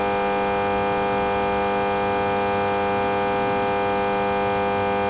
Into a small village, there's a power station placed into the bus stop. I was heckled by the by noise of a so small machine. What a nuisance...
11 August 2017, 16:15